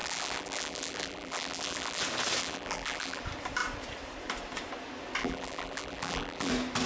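A busy, uneven clatter of sharp clicks, knocks and rattles from handling the hard plastic spreader hopper fitted to a leaf blower's nozzle. Near the end, salt granules start to pour into the hopper from a bag.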